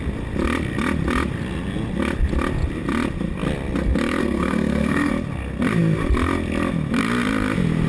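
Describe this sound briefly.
Kawasaki KX450F motocross bike's single-cylinder four-stroke engine, heard close up from the bike, revving up and dropping back again and again under hard acceleration and throttle-off, with wind rush and knocks from the chassis over the bumps.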